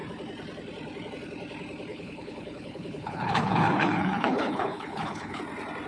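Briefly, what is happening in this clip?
Truck engine idling steadily.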